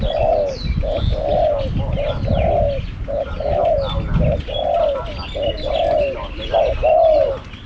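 Spotted doves cooing: a caged decoy dove and a wild one that has come to it, in a steady run of short, arched coos about two a second. Small birds chirp faintly above.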